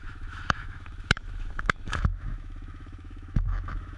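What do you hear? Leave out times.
Engine of a Bashan 250 quad running at low speed as the quad rolls along, with many sharp clicks and knocks over it.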